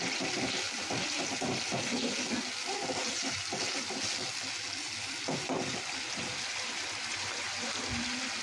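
Tomato-onion masala frying in a steel pan, stirred with a steel spoon that scrapes the pan; a single sharp clink of spoon on pan about five and a half seconds in.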